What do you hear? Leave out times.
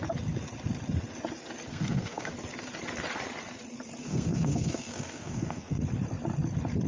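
Mountain bike rolling down a dirt trail: tyre rumble over the ground with irregular knocks and rattles from the bike.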